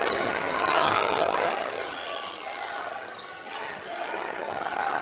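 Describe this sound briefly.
Basketball dribbled on a hardwood gym floor during play, amid crowd chatter and shouts in the gym.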